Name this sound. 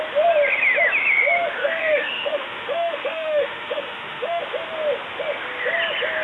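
bird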